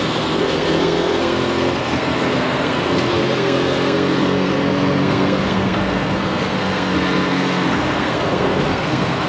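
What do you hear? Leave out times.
Zontes G1's single-cylinder four-stroke engine pulling the motorcycle along, under a steady rush of wind noise.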